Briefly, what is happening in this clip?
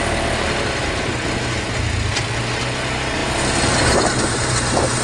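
Quad bike (ATV) engines running steadily as the bikes ride along a road, with a heavy low rumble.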